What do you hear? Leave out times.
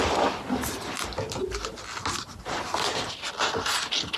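Pages of a large picture book being handled and turned.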